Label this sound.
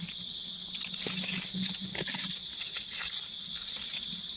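leaf rustling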